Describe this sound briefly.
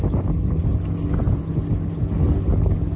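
Outboard motor on an inflatable boat running steadily at speed, with water slapping and splashing against the hull and wind buffeting the microphone.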